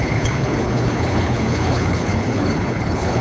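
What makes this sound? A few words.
machine hum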